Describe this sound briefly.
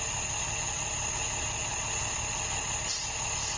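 School bus engine idling steadily.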